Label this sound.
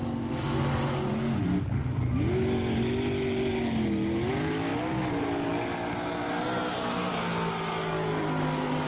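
truck engine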